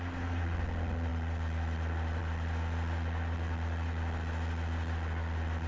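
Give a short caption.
2021 Mazda 3 Turbo's 2.5-litre turbocharged four-cylinder running through a Corksport cat-back exhaust with a Vibrant resonator, cruising with a steady low drone.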